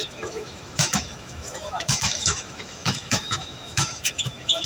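A basketball bouncing on a hard outdoor court: a series of short, uneven thuds, some in quick pairs, roughly one or two a second.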